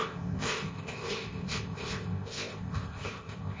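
Soft, repeated rasping scrapes from a bare copper wire coil, about two to three strokes a second, as a battery-and-neodymium-magnet train creeps slowly through it. The crawl and the sticking come from a used, weakened AA battery.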